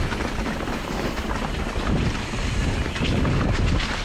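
Wind rushing over the microphone of a rider-mounted camera on a fast mountain-bike descent, with tyre noise over the trail and a few knocks from the bike on rough ground, swelling about two seconds in and again near the end.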